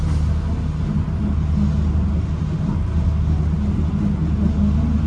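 Diesel commuter train heard from inside the carriage while it moves: a steady low engine drone with the rumble of the wheels on the track.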